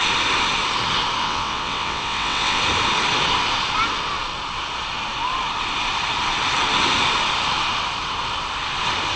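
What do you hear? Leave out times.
Sea waves washing onto a sandy beach.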